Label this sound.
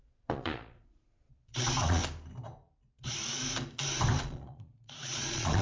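drill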